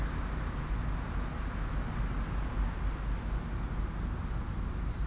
中央公園, Hsinchu City - Early in the park
early morning, in the park, traffic sound, Birds, Binaural recordings, Sony PCM D100+ Soundman OKM II